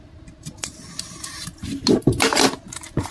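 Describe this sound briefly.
Hands handling merchandise packaging.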